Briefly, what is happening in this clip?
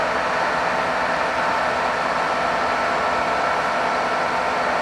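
Scania K230UB bus's rear-mounted nine-litre five-cylinder diesel engine running steadily under way, heard inside the passenger cabin with road and tyre noise and interior rattles. The pitch holds level, with no gear changes or revving.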